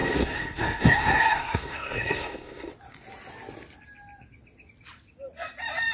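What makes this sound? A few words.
rooster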